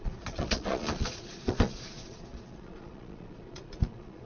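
Sealed trading-card hobby boxes handled on a tabletop: a quick run of light knocks and taps as the boxes are shifted and set down, then a few sparser taps near the end.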